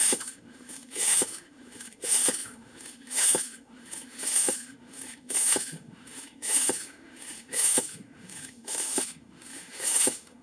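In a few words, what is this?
hand pump filter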